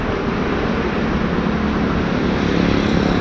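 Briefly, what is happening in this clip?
Steady city street traffic noise: a continuous low rumble of passing vehicles.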